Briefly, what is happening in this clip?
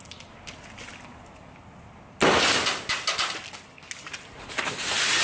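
Plastic airsoft BBs, shot straight up, raining back down.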